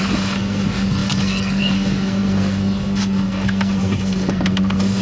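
Scattered sharp clicks and knocks of plastic dash trim being worked loose, over a steady low hum.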